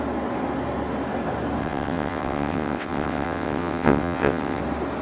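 Cabin noise of an armoured vehicle on the move: steady engine and road rumble, with a sharp click a little past two and a half seconds in and two louder knocks shortly after.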